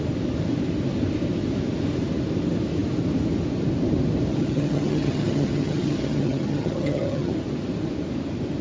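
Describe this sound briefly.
Big surf breaking on a rocky shore.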